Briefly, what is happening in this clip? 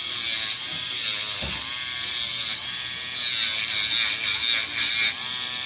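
Electric nail drill with a sanding band running steadily, whining as it files soft gel nail extensions.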